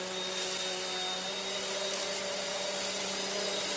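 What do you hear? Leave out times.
Eureka AirSpeed corded upright vacuum cleaner running on carpet.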